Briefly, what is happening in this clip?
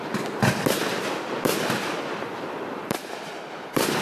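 Aerial fireworks going off close by.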